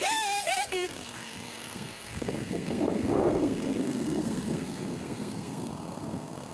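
Chainsaw revving in several short bursts that rise and fall in pitch, then dropping back to a quieter idle after about a second and a half, with a brief swell of noise around the middle.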